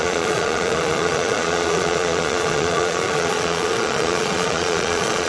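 Embossing heat gun running steadily, a constant motor whine over the rush of its blown air, as it melts green embossing powder on card.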